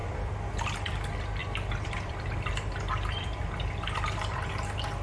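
Custard mixture poured from a plastic bowl into a saucepan of milk, with a run of small drips and splashes from about half a second in.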